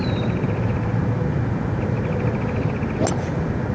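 A hybrid golf club striking the ball on a full swing: one sharp click about three seconds in, over faint outdoor background.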